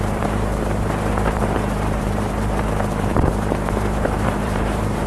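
Steady low hum and hiss of an old 16mm film soundtrack transfer, with a few faint clicks and one louder click about three seconds in.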